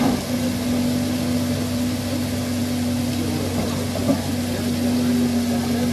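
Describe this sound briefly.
An engine running steadily at idle, giving an unchanging low hum.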